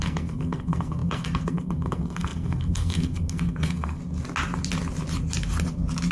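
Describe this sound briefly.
Paper wrapper of a Lux soap bar crinkling and tearing as it is unwrapped, with small handling clicks. After a quiet pause, a snap-off utility knife shaves the dry bar soap into crunchy flakes in two long spells.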